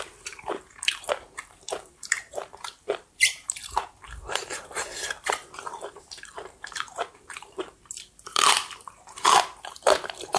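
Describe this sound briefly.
A person chewing and biting food: a steady run of crisp crunches and mouth clicks.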